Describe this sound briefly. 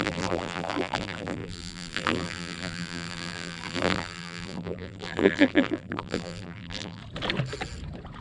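Water slapping against the hull of a drifting Sea-Doo GTX jetski, with wind on the microphone and scattered short knocks and clicks from handling the fishing rod and reel.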